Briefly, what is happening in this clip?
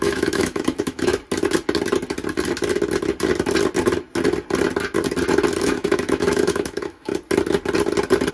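Stir Crazy electric popcorn popper in full pop: kernels popping rapidly and continuously against the plastic lid-bowl over the steady hum of its stirring-arm motor.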